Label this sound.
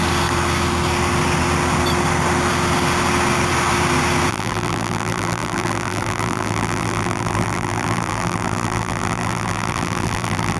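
camera handling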